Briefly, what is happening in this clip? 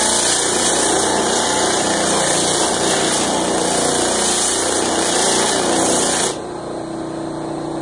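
Homemade drum sander: an electric motor spinning a sanding drum on its shaft, with a wooden workpiece pressed against it, giving a steady grinding hiss. The sound drops away in three brief lulls as the contact eases.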